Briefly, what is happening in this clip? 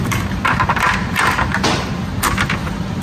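A serrated table knife prying and scraping at a cooked blue crab's shell, with the shell cracking: irregular sharp clicks and cracks in clusters.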